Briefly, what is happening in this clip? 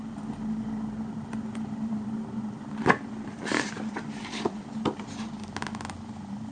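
Pages of a small paper CD booklet being turned and handled.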